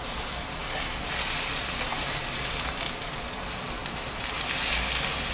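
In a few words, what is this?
grill sizzle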